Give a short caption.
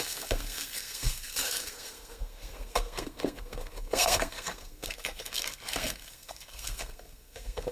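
Foil-wrapped trading-card packs crinkling and tapping as they are handled, shuffled and laid down on a table. They come in irregular bursts with a few sharper knocks.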